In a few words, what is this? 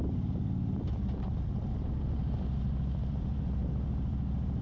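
motorcycle engine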